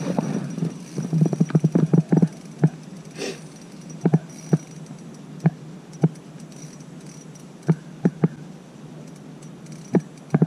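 A freshly caught crappie flopping on the ice, making short, sharp taps: a quick cluster about one to two seconds in, then single taps every second or so.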